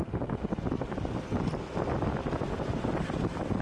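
Wind buffeting the microphone on a moving Yamaha NMAX scooter, a steady fluttering rush, with the scooter's running under it.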